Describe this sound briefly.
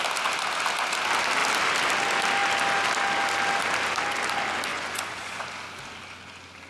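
Audience applauding.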